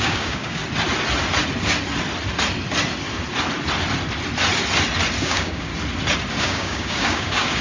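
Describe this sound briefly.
Loaded timber wagons of a long freight train rolling past, a steady rumble with many clicks of wheels over rail joints.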